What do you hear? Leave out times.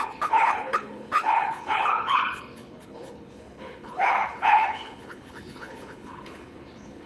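A dog barking in short repeated barks.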